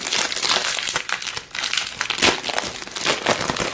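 Panini Adrenalyn XL foil booster pack crinkling and tearing as it is pulled open by hand: a dense run of crackles with a few sharper snaps.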